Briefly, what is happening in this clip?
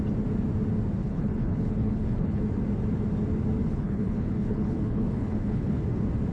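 Steady in-flight cabin noise of a Boeing 787-9 heard from a window seat over the wing: the even roar of airflow and engines with a low steady hum underneath.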